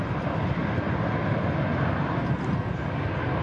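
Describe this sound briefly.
Airbus A320 jet engines at taxi power.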